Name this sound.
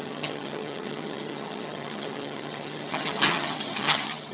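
dump truck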